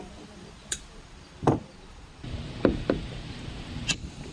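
A handful of short, sharp knocks and clicks from hand tools and the solar panel's fittings being handled against the van's metal roof. A steady low hum comes in about halfway through.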